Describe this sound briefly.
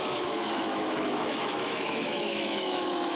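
Several stock car racing engines running hard at once around a short oval track, a steady, loud drone whose pitches rise and fall as the cars pass and go around the turns.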